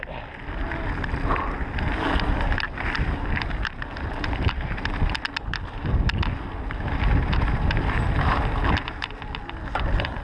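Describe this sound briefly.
Mountain bike ridden fast down a rough dirt trail: a dense, rapid rattle of clicks from the bike jolting over the ground.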